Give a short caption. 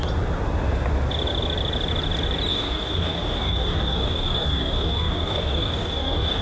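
Outdoor field ambience: a steady low rumble with a few short, falling chirps.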